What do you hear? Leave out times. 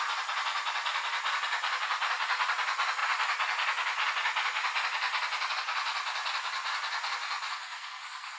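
Model ÖBB BR 52 steam locomotive with a sound decoder playing fast, even steam chuffs over a hiss as it runs past.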